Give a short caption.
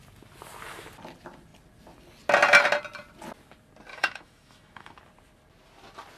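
Dishes, cookware and cutlery clinking and clattering as they are handled.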